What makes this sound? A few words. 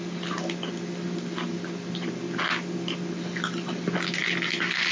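snack wrapper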